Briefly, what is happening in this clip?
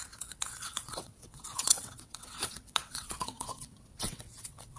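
Clear glitter slime mixed with blue slime being squeezed and kneaded by hand, making irregular clicks and squelches.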